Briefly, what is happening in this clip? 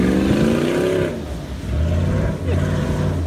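SUV engine revved hard in repeated bursts while the vehicle is stuck in mud.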